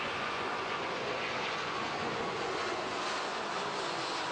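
Airbus A380's four turbofan engines at takeoff thrust as the airliner lifts off and climbs away: a loud, steady rushing jet noise with a faint steady whine.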